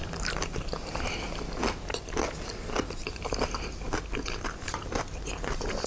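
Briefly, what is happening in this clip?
Close-miked chewing and biting of eggplant mnazzala (fried eggplant and potato stewed with beef) and rice, with wet mouth sounds and irregular sharp clicks.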